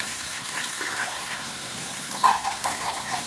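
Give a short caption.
Domestic mallard ducks calling.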